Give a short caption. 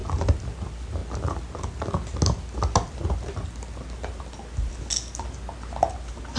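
Two puppies playing tug-of-war over a chew toy: soft chewing and scuffling first.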